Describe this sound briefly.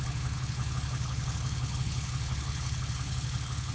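A 2012 Ram 2500's 6.7 Cummins inline-six turbo diesel, with a 4-inch exhaust pipe and muffler on the stock tune, running steadily heard from beneath the truck.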